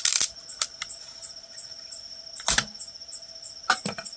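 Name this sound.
crickets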